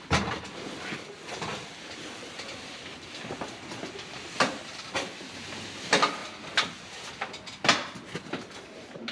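Boots climbing down a metal ladder, with about nine irregular knocks as the feet land on the rungs, over the rustle and brush of tent fabric.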